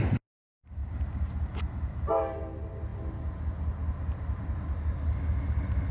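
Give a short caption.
Freight train rolling past with wheels clattering.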